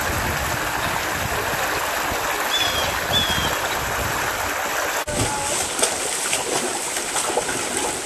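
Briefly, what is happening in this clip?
Shallow river water running and trickling over rocks, cutting abruptly between takes.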